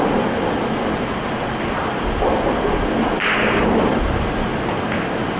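Hush of a pool tournament hall, with one short, sharp hit about three seconds in: the cue tip striking the cue ball on a thin cut shot at the nine ball.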